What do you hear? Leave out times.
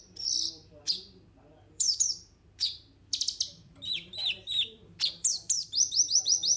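A caged male kolibri ninja sunbird (Van Hasselt's sunbird) singing loud and fast.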